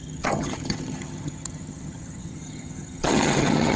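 Green Penta sky shot firework: a sharp crack about half a second in and a small pop just after, then a louder bang a little past three seconds as the shell bursts, trailing off in a fading crackle.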